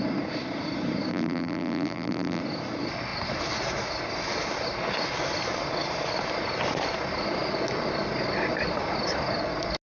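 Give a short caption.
Crickets chirping in a steady, evenly pulsed high trill over outdoor ambience, with a few faint clicks and knocks.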